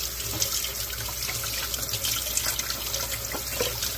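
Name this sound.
faucet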